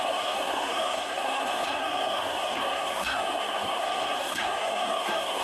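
1908 F.O. Beijer stationary engine starting up: a steady hiss, with single firing thumps from about two and a half seconds in, roughly one a second.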